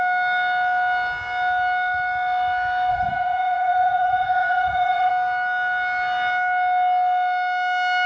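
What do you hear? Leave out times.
Federal Signal 2001-SRNB outdoor warning siren sounding its steady alert tone for a monthly test. It holds one unchanging pitch with a strong overtone an octave above.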